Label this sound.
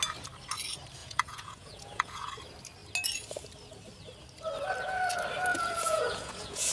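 rooster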